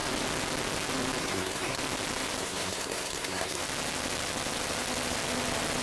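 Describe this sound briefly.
Very loud, distorted wall of noise from a piece of audio stacked over itself many times, with a few steady tones coming and going through a dense hiss.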